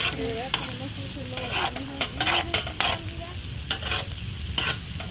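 A metal spoon scraping and stirring meat and onions in a wide steel disc pan over a wood fire, the food sizzling as it fries. The scrapes come in short strokes every half second to a second.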